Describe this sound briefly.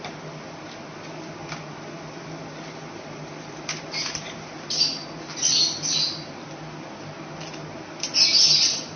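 A kitchen knife and fresh bamboo shoots being worked on a plastic cutting board while the shoots are peeled: irregular sharp knocks and taps, with short, brighter scraping and tearing sounds as the sheaths come off, over a steady low hum.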